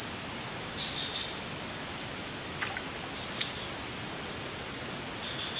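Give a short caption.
Steady high-pitched chorus of insects in riverside forest.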